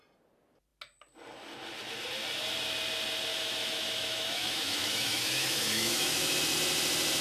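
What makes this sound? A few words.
belt grinder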